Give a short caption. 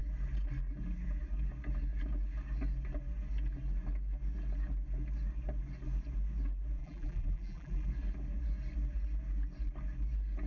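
Four-wheel-drive off-road vehicle driving slowly over a rocky dirt trail: its engine runs steadily under a heavy low rumble, with a few sharp knocks from the rough ground.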